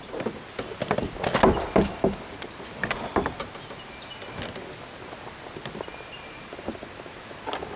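A few sharp knocks and clatters of gear and a landed fish being handled on a plastic kayak, the loudest two close together, then a quiet stretch of faint background noise.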